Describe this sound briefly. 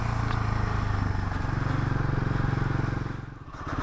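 Royal Enfield Himalayan 450's single-cylinder engine running as the bike is ridden off-road, its note shifting up and down with the throttle.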